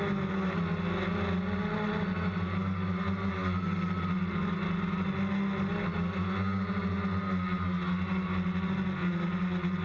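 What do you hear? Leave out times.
Motors and propellers of a camera-carrying RC aircraft droning steadily, with several whining tones above the drone that waver up and down in pitch.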